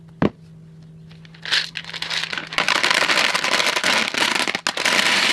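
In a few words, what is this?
resin cubes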